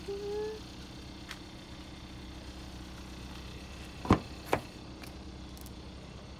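Car engine idling steadily, with two sharp clicks about four seconds in, half a second apart, as a door handle is pulled and the car door unlatches. A brief rising chirp at the very start.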